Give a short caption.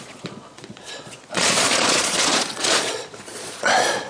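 Thin plastic bag crinkling as ground carp pellet powder is shaken out of it into a bowl: three bursts of crinkling.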